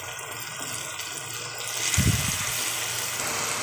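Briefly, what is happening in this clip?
Jalebi batter frying in hot oil in a flat pan.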